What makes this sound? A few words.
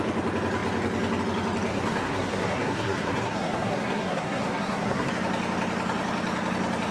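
motorcycle engine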